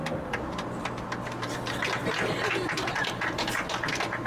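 A small group clapping, scattered at first, then thickening from about one and a half seconds in into quick, irregular claps.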